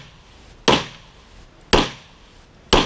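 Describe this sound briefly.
Eight pistol shots.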